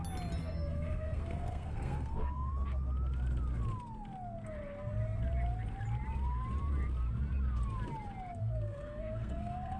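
Fire truck's wail siren, rising slowly and falling faster about every four seconds, heard from inside the cab over the engine's steady drone.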